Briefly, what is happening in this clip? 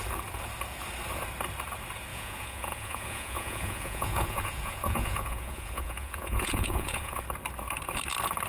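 Airflow buffeting the microphone of a camera mounted on a hang glider in flight.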